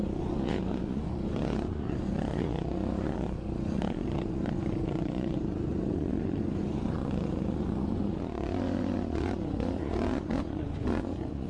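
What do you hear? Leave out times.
Yamaha Raptor 700R quad's single-cylinder four-stroke engine running steadily under throttle, heard close up from the rider's seat.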